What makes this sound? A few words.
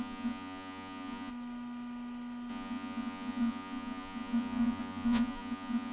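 electrical hum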